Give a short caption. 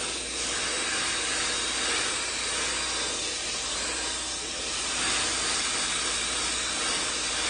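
Upholstery extraction wand hissing as it sprays and sucks along the sofa fabric.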